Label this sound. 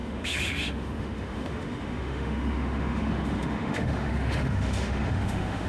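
cat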